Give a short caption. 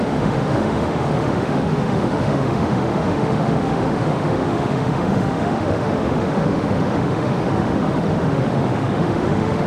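Steady rushing noise of water churned up by the cruise ship Carnival Mardi Gras as it passes close alongside a pier.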